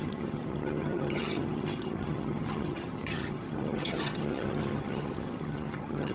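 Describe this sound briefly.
A metal spoon clinking and scraping in an aluminium cooking pot, with scattered sharp knocks as the pot is handled.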